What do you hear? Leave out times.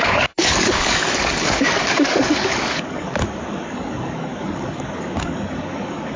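A German shepherd splashing through a shallow creek, with water rushing over stones.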